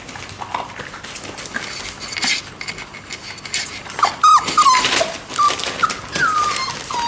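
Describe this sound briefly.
Four-week-old whippet puppies whining and whimpering in short, high, wavering cries, in three spells with pauses between, because they are hungry. Newspaper bedding rustles under their paws throughout.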